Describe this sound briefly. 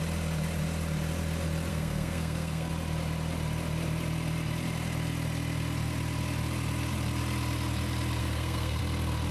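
Suzuki GSX650F's inline-four engine idling steadily.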